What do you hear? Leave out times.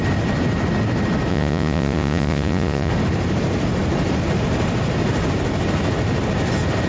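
Helicopter heard from inside the cabin in flight: a loud, steady drone of rotor and engine.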